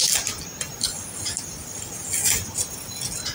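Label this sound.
scissors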